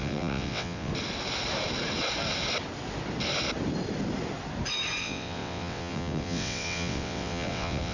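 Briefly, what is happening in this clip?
A freight train of autorack cars rolling slowly past, its steel wheels rumbling on the rails.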